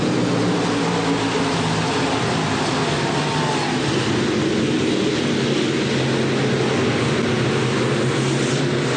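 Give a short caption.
A pack of dirt-track stock cars racing, many V8 engines running together at speed.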